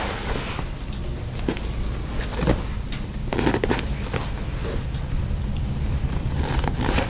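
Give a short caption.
Soft rubbing and rustling of hands kneading the neck and upper trapezius muscles through skin and a cotton shirt, with scattered small clicks over a steady low hum.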